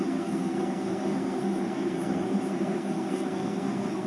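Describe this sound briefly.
Steady low room hum, even throughout, with a few faint ticks.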